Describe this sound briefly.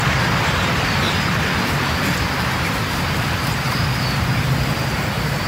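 Open-air ambience: insects chirping in a steady, evenly pulsing high trill over a low, steady rumble.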